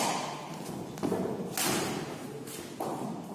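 Badminton racket strikes on a shuttlecock during a rally: several sharp smacks, the loudest right at the start and just before two seconds in, with fainter ones between and near three seconds, each trailing off in the hall's echo.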